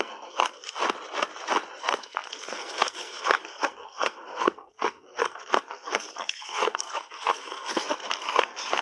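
Crunching of a big mouthful of shaved ice being chewed, with gloved hands working the icy mass in the tub: a dense, irregular run of crisp crackles and crunches with a few short lulls near the middle.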